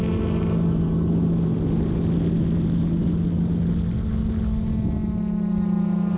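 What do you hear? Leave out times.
Quadcopter drone's motors and propellers humming steadily while it flies, with the pitch shifting slightly as it manoeuvres.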